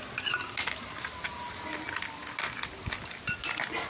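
Metal spoon clinking against a steel bowl and glass while spooning soaked chia seeds: a scatter of light clinks, with two sharper ones about one second and two and a half seconds in.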